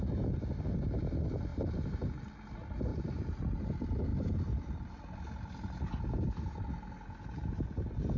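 Sugarcane truck, heavily loaded, running as it creeps toward the microphone, with an uneven low rumble. From a little past halfway a long steady horn tone sounds, and a sharp click comes near the end.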